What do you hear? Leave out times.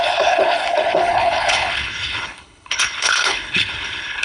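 Toy domino train's small electric motor and plastic gears whirring, run slowly at low voltage, with sharp plastic clacks as dominoes are dropped onto the table.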